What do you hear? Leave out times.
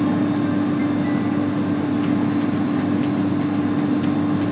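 Steady road and engine noise inside a vehicle cab cruising at highway speed, with a constant low hum running under the rushing noise.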